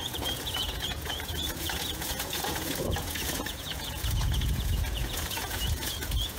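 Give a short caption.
Young chicks and ducklings cheeping as they feed, a steady stream of short high peeps, with a few scattered knocks.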